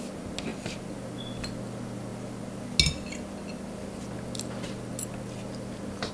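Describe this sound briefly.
A spoon clinking and scraping against a dish while eating: scattered light clicks.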